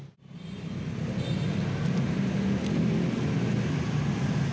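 Steady low rumble of outdoor background noise, with a brief drop-out just after the start.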